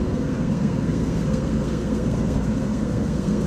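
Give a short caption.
Cabin sound of a LiAZ-5292.22 city bus.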